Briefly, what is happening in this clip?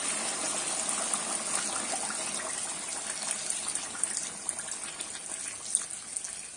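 Boiled water poured in a steady stream into a hot kazan of frying duck, onion and carrot, splashing and filling the pot. The pour slowly fades.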